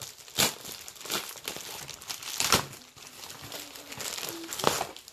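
Packaging crinkling and tearing as an ipsy subscription mailer is opened by hand, in irregular sharp rustles, the loudest about two and a half seconds in.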